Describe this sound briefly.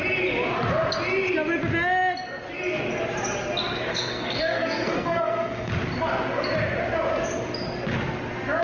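A basketball being dribbled on a hardwood gym floor, with players and onlookers shouting and calling out, all echoing in the gymnasium.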